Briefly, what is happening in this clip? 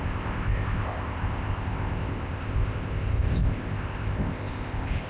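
Wind buffeting the microphone: an uneven low rumble over steady outdoor background noise.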